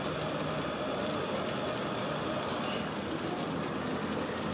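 Baghrir batter cooking in a pan over a high gas flame: a soft steady sizzle with fine crackling as bubbles rise and burst through the batter, leaving it full of holes.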